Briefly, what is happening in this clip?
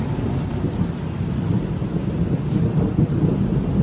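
Steady rain falling on garden plants and soil.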